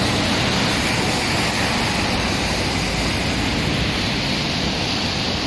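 Road traffic on wet asphalt: a steady hiss of tyres on the wet road over a low engine rumble.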